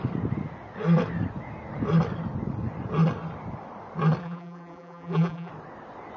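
Male lion roaring: a run of seven short, deep grunting calls about a second apart, the first the loudest and the gaps slowly lengthening. This is the grunting tail that ends a lion's roaring bout.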